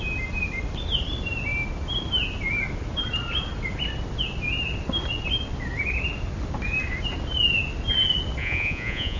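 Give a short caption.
Spotted ground thrush singing.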